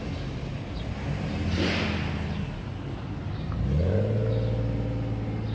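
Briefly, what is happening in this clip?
Cars driving slowly away over brick paving, among them a Rolls-Royce Wraith and a Rolls-Royce Cullinan, with engines running low and steady.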